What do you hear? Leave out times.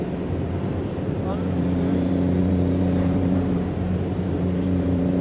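Heavy container-handling machinery running.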